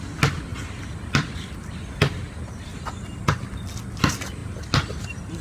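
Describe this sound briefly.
A basketball being dribbled on a concrete court: a steady run of sharp bounces.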